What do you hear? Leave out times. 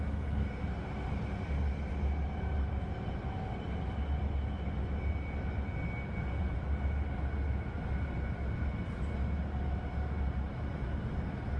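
Subway train noise heard from inside the car: a steady low rumble of the train running, with faint high whining tones over it.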